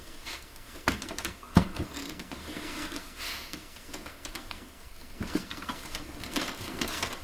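Footsteps and small knocks and clicks as people come in through a front door into a small room, with a dull thunk about one and a half seconds in.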